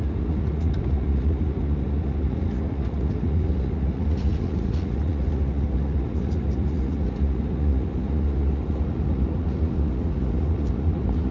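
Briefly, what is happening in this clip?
Steady low rumble inside the passenger cabin of a De Havilland Canada Dash 8-400 turboprop airliner during pushback.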